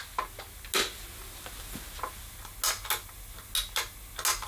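Sharp clicks from the Kirby Classic III vacuum's on/off switch being worked, one about a second in and a quick run of them in the second half. The motor does not start: the machine is dead, though its fuse is good.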